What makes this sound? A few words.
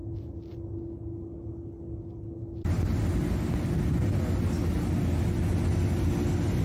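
wind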